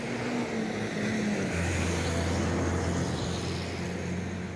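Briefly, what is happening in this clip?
A motor vehicle's engine running.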